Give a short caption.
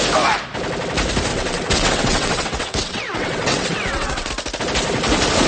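Heavy, near-continuous automatic-weapon gunfire.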